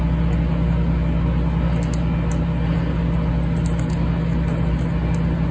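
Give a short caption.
Steady low hum with faint scattered clicks and ticks as hands pull small vacuum hoses off their three-hose connector on the motorcycle's throttle bodies.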